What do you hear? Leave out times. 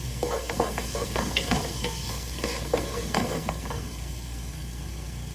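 Wooden spoon stirring chopped onions in a pot, with repeated knocks and scrapes against the pot, over a steady sizzle of onions sautéing in olive oil.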